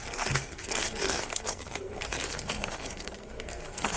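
Thin clear plastic packaging bags crinkling faintly as they are handled, in a run of quick, irregular rustles.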